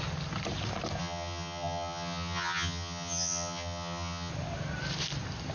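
Short splashes and sloshes of hands and a hook working in shallow pond water and mud, over a steady low hum.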